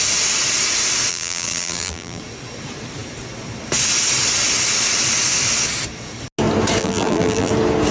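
Two bursts of spraying hiss, each about two seconds long and a couple of seconds apart. Near the end the sound changes to a steady machine hum with several tones.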